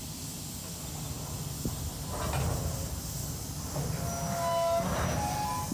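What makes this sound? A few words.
freight train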